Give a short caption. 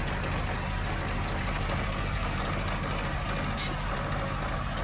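Heavy-equipment diesel engine running steadily at an even pitch, with a few light clicks and knocks over it.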